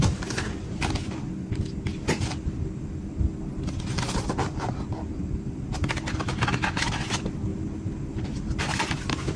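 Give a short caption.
Soft, intermittent rustling and sliding of a cardboard CD sleeve and paper insert being handled.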